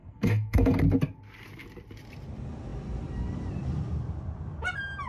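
A sharp clatter of hard objects about half a second in, then a steady hiss, and near the end a few short calls falling in pitch from a herring gull.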